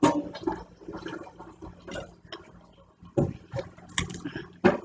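Eating sounds: wet chewing with a fork clicking and scraping against a plate, in irregular bursts with a few sharper clicks near the end.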